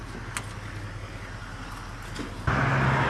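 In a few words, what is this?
car engine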